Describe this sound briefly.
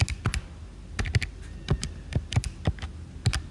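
Calculator keys being pressed: irregular runs of sharp taps and clicks as a sum is keyed in.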